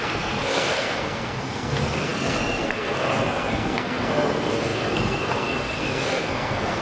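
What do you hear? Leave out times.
Large steam mill engine, the Victoria and Alexandra, running slowly.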